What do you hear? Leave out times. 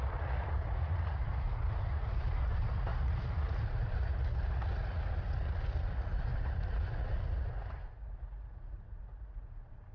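The two radial piston engines of a B-25 Mitchell bomber running, a loud steady propeller drone.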